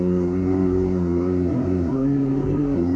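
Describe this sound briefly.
Honda Win motorcycle fitted with a Yamaha Jupiter engine being ridden off-road, its engine note rising and falling with the throttle.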